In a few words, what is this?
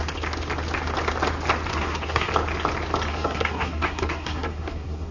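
crowd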